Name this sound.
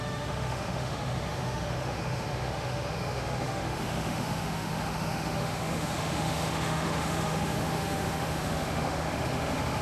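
scooter engine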